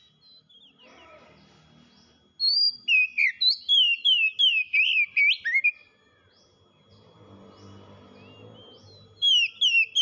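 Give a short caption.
Oriental magpie-robin singing.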